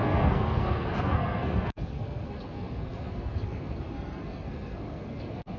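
Outdoor airport ambience: a steady rushing noise with a low rumble, louder for the first two seconds, then dropping off suddenly and running on more quietly.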